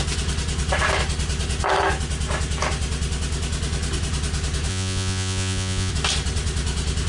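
Light knocks of the M7 bayonet's plastic grip panels being set down on a rubber mat, the loudest about two seconds in and another near the end, over a steady low, rapidly pulsing hum.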